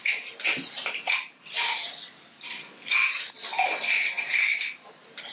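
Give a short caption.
Small bottles and jars in a bathroom medicine cabinet being moved and handled.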